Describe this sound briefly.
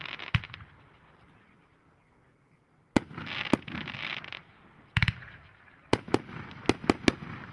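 GLASS 'Blast Furnace' 500-gram firework cake firing.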